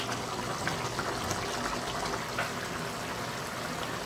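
Thin jackfruit curry gravy bubbling in a kadhai on the stove, a steady hiss dotted with small pops, with a spoon stirring through it.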